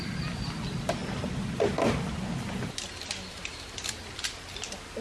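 A NEMO Firefly nylon tent being shaken out to knock the dust off. The fabric flaps and rustles, with two loud snaps close together about two seconds in, then goes quieter with faint rustles as it is lowered.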